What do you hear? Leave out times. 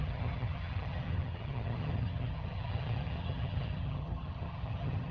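Freight train of loaded gondola cars rolling along the track: a steady, loud low rumble of wheels and cars with a clattering haze over it.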